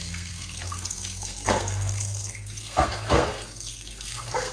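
Water pouring steadily from a kettle into a cast iron pot, splashing over raw chicken drumsticks.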